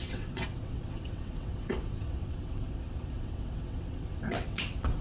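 A few short sharp clicks and taps from spice jars being handled while seasoning a pan: one about two seconds in, two close together near the end, then a low thump. A low steady hum runs underneath.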